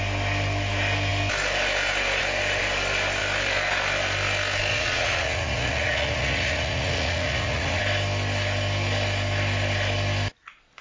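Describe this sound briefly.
Bench grinder with a buffing wheel running with a steady motor hum, the steel pipe wrench parts pressed against the spinning wheel so a hiss of metal on the wheel swells and fades.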